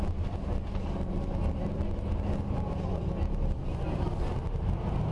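Interior sound of a Scania OmniCity single-deck diesel bus on the move: the engine running steadily under road and rattle noise, a constant low hum heard from inside the passenger cabin.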